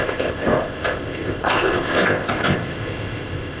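Cardboard gift box and packaging being handled: a few scattered light knocks and rustles as a small boxed gift is lifted out.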